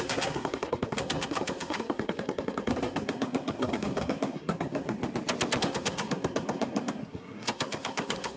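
M240 medium machine gun firing long bursts at about ten rounds a second, with a brief break about four and a half seconds in, a short pause near the end, then one last shorter burst.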